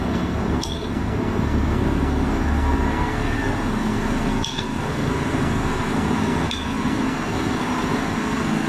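A metal spoon clinks sharply against ceramic plates three times as sliced boiled egg is scooped and laid on a plate of noodles, over a steady background hum.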